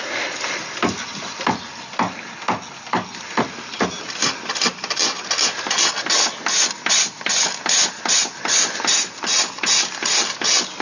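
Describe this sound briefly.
Stuart 5A steam engine starting up.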